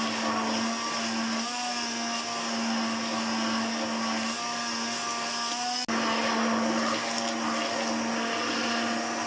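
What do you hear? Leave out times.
Electric hand blender running steadily, its motor humming with one steady pitch as the blade churns fresh cream and cold water into butter. The sound wavers slightly as the blade moves through the cream and grows a little louder late on.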